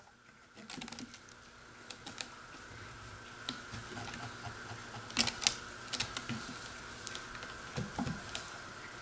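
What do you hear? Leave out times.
A two-legged cat pulling itself up a sisal-rope scratching post with its front claws: irregular scratching and clicking of claws in the rope.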